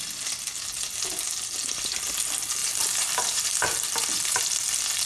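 Butter sizzling and crackling as it melts in a non-stick pan, a fine steady hiss with many tiny pops, growing slightly louder. A wooden spatula stirring it scrapes and taps against the pan a few times in the second half.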